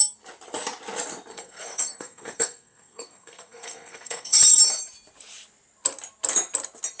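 Metal tools clinking and tapping against the front brake caliper of a motorcycle during brake bleeding: a run of short, irregular clinks, with one louder clatter lasting about half a second, about halfway through.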